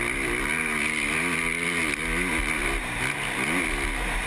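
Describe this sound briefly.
KTM motocross bike engine revving hard, its pitch rising and falling over and over as the rider works the throttle and gears around the track, with a few sharp knocks along the way.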